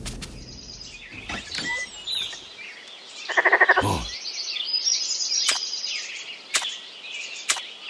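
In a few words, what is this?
wooden gate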